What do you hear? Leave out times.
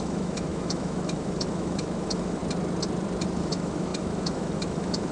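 Car engine idling steadily while the car stands still.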